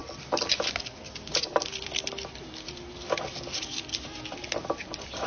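Foil capsule on a sparkling wine bottle's neck being picked at, torn and peeled off by hand: irregular crinkling and crackling with sharp little clicks.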